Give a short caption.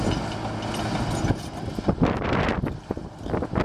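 Caterpillar D5M XL crawler dozer working.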